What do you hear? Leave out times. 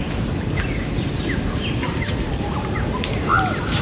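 Outdoor ambience.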